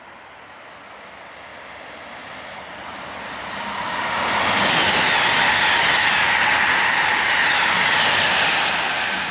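Amtrak Acela Express high-speed electric trainset passing through the station at speed without stopping: a rush of wheels and air that builds over about four seconds as it approaches, stays loud for about four seconds as it goes by, then fades near the end.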